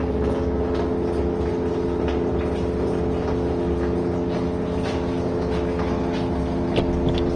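A submersible sump pump, about a third horsepower, running steadily inside a plastic barrel with a steady hum. It is pumping sugar syrup out through PVC pipe and a hose into a jug, with the sound of liquid flowing. Scattered short clicks sound over it.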